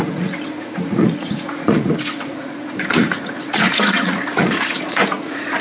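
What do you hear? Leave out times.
Short plastic knocks and creaks as a reverse osmosis unit's clear filter housing is worked loose by hand.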